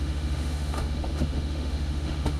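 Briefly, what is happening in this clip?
Steady low drone of an idling diesel engine heard inside a truck's sleeper cab.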